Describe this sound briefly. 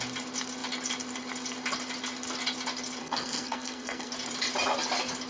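Hot oil in an electric deep fryer crackling and sizzling around a battered sushi roll, with scattered sharper pops, over a steady low hum.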